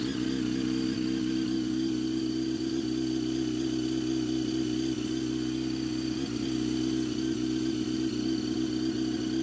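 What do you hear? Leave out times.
Honda CBR929RR's 929 cc inline-four engine idling steadily while still warming up after a cold start.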